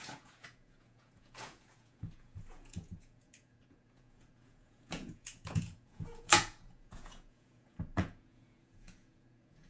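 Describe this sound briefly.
Hands unboxing a cardboard trading card box: breaking its seal and pulling out the inner box. It sounds as rustling and scraping.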